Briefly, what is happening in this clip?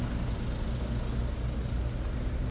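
Rain falling on a clear umbrella overhead, over a steady low rumble of city traffic and bus engines on a wet street.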